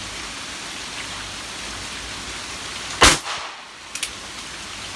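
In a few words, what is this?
revolver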